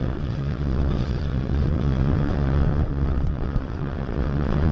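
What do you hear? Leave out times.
Snowmobile engine running steadily under way, with heavy wind noise on the microphone.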